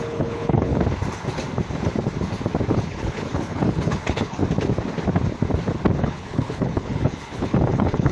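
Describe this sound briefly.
Passenger train running at speed, with wheels clattering over the track and wind noise.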